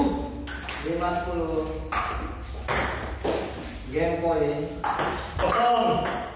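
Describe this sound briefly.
Table tennis balls clicking sharply off paddles and the table in quick rallies, with people's voices talking and calling out over the play.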